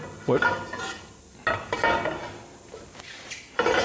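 Aluminum rip fence of a sliding table saw being handled and slid on its bracket: a few separate metal clanks and knocks with brief ringing, spread through the moment.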